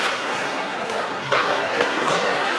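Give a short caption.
Ice hockey in play: skate blades scraping and carving the ice in short hissing bursts, with a few sharp clacks of sticks and puck, over steady arena noise.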